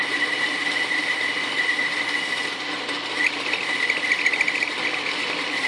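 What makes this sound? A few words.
lathe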